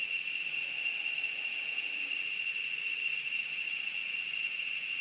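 A steady, high-pitched whine that holds one pitch and level without a break.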